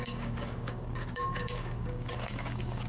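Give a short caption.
Metal spoon clinking and scraping against a glass mixing bowl as fried chicken wings are tossed in sauce: irregular knocks, each ringing briefly.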